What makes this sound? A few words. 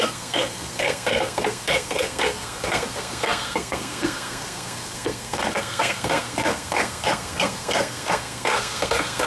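button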